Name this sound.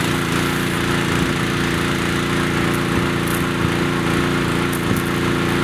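small engine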